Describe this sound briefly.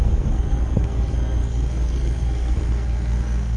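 Wind buffeting the microphone over the steady drone of fire engines running.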